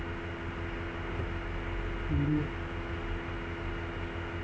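Steady electrical hum with a background hiss on the recording, and one brief low pitched sound a little past the middle.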